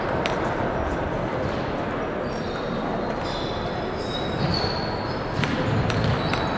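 Light, sharp clicks of a table tennis ball bouncing on the table and in hand, a few scattered at first and then a quicker run of bounces in the second half as the server readies to serve, in a large echoing hall.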